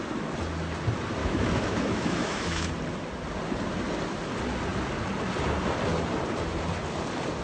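Sea surf washing against rocks, with wind gusting on the microphone. A louder hissing surge of the water comes about two and a half seconds in.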